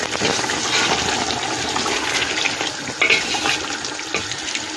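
Chicken pieces sizzling and bubbling in their own released juices in a large aluminium pot, with a few light knocks around the middle and near the end.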